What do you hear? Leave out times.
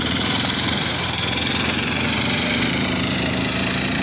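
Small engine of a dune buggy running steadily while it drives, its pitch drifting up and down a little.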